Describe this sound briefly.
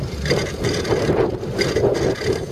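Bicycle riding over dusty ground, heard through a camera mounted on the bike: a steady rumble of tyres and frame with constant small rattles, and wind on the microphone.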